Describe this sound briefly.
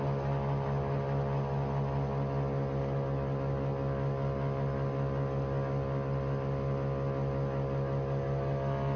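Wright R-1820 Cyclone nine-cylinder radial engines and propellers of a Boeing B-17G Flying Fortress running steadily at climb power after takeoff, heard from inside the fuselage as a loud, even drone.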